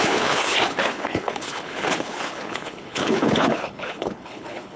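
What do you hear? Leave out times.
Plastic wrapping and the vinyl of a new air mattress rustling and sliding as it is unpacked and spread out, in a few irregular bursts with some light knocks.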